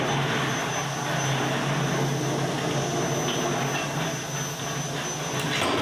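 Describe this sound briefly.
200-ton mechanical power press running, its flywheel drive giving a steady low hum.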